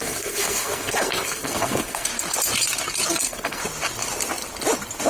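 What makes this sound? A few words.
harness buckle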